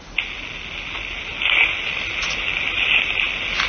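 A phone-in caller's line opening on air: a click, then a faint steady thin hiss of line noise with a couple of soft clicks, and no voice yet.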